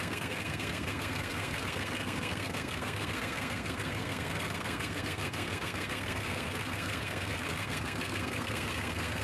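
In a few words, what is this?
radial engine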